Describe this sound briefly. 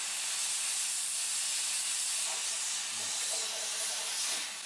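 Steady hiss of a ГЭП-2 hot-air plastic welding gun blowing compressed air out of its nozzle while melting polyethylene filler rod into a barrel seam.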